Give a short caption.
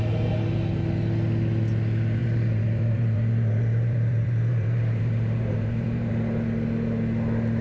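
Steady, loud hum of a small motor running at constant speed.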